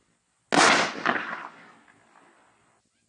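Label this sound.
fireworks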